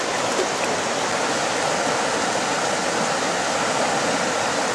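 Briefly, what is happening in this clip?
Steady rush of flowing stream water.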